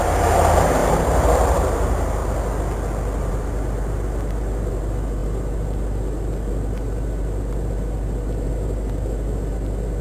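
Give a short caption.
Steady low hum with hiss, typical of a surveillance camera's audio in a shop.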